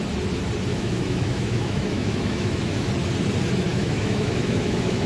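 Steady low rumble and hiss of indoor-range room noise, with rustling from the phone being handled as it is carried up to the target.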